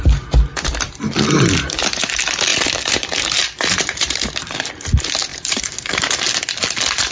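Plastic cellophane wrapper of a trading-card cello pack crinkling and tearing as it is pulled open by hand, a dense run of irregular crackles.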